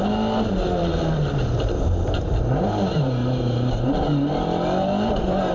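Mk2 Ford Escort rally car's engine heard from inside the cabin, working hard on a stage. The revs fall away over the first two seconds, jump in a quick sharp blip about three seconds in, then build again and hold a higher, steady note near the end.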